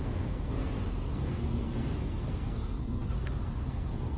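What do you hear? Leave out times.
Bass boat running across open water.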